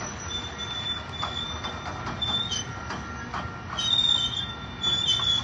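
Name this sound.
freight train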